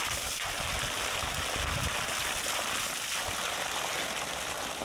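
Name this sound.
hose water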